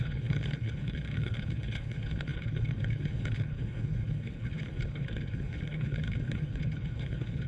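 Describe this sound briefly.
Steady in-cabin noise of a Boeing 737-800 airliner descending on approach.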